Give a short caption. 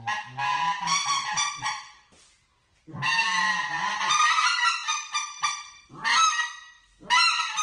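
Riceland duck call blown in a string of loud, honking quack runs, about eleven of them with short breaks between.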